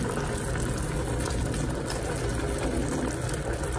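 A pot of tteokguk broth simmering with a steady low bubbling, while sliced rice cakes are slid in from a bowl with a few faint soft plops.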